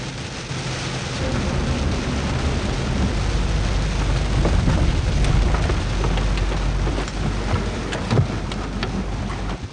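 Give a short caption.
Rain falling steadily on a car's window and roof, with many scattered sharp drop ticks and a low rumble underneath.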